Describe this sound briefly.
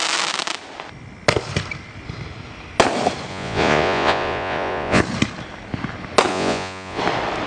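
Mad Ox Festival Balls firework tube shooting flaming balls one after another.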